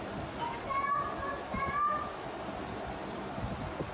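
A high-pitched voice calling out twice briefly, about one and two seconds in, over a steady hiss with soft low thumps.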